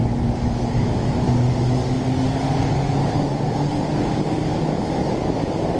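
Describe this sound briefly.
Motorcycle engine running at a steady cruise, mostly buried under heavy wind noise on the microphone; the engine drone drifts slowly up and down in pitch with road speed.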